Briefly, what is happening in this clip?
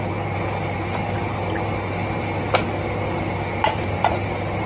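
Mixed clear coat poured from a plastic measuring cup through a paper paint strainer into the aluminium cup of a gravity-feed spray gun, trickling.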